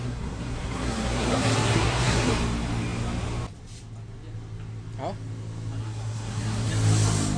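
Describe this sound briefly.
Road traffic.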